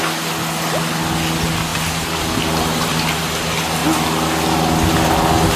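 A distant engine running steadily, an even low drone that holds without changing pitch.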